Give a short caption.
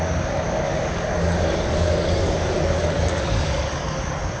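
Steady outdoor rumble and hiss.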